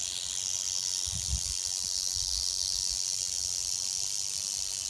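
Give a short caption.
Canebrake rattlesnake rattling its tail in a steady, high-pitched buzz, the defensive warning of an agitated snake.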